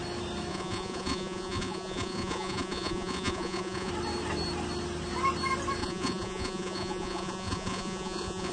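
Excavator's diesel engine running at a steady pitch, with a few brief sharp sounds about five seconds in.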